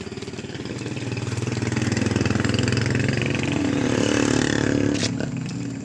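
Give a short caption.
A motor vehicle passes close by on the road.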